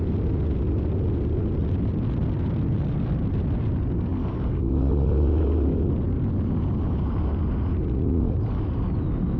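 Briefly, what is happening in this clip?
Wind rushing over an outside-mounted camera on a pickup towing a flatbed trailer at road speed, together with the tyre and road noise of truck and trailer.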